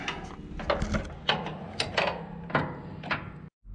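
Irregular metallic clicks, knocks and scrapes of hand tools working the hydraulic pipe fittings on the machine's frame, about one or two a second, breaking off briefly near the end.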